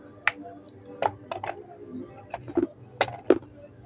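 Sun-baked terracotta clay cup being chewed close to the microphone: about eight sharp, dry crunches and cracks at an uneven pace as the fired clay breaks between the teeth.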